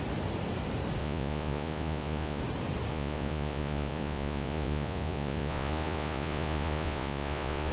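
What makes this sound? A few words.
ambient noise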